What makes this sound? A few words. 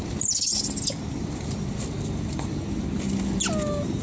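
monkey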